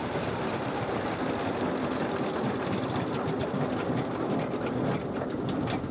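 Sopwith Pup's engine running briefly and unevenly after a hand-propped start, with irregular popping that thins out as it winds down and quits near the end. The crew put the dying runs down to the engine not drawing enough fuel.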